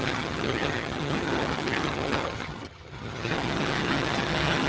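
Outdoor ambience of lake waves and wind, with wind buffeting the microphone; the sound dips briefly about three seconds in.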